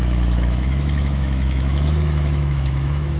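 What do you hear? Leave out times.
Heavy diesel engine of dump-truck and excavator machinery running hard.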